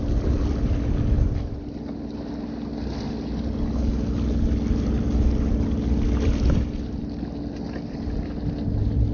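Wind buffeting the microphone in uneven gusts, over the wash of small waves against jetty rocks, with a steady low hum underneath.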